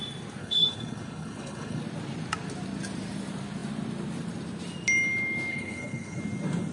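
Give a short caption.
Automatic sugarcane juice machine running as cane is crushed.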